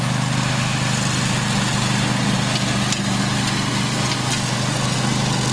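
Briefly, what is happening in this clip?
Grillo Climber ride-on brush mower running steadily at working speed while cutting tall grass, its engine giving a constant drone with a level hum.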